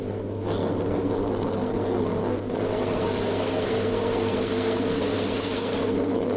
Srem, at Kosmos club - disco ball
an old, dusty glitter ball spinning and wheezing.
Srem, Poland, 4 November 2013, ~02:00